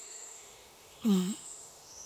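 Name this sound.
ambience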